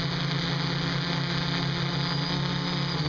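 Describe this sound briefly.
DJI F450 quadcopter's four electric motors and propellers buzzing steadily in flight, heard close up through the camera mounted on the drone, the pitch drifting slightly up and down as the motor speeds change.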